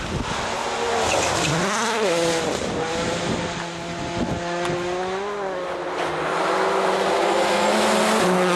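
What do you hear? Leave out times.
Rally car engine at high revs on the stage.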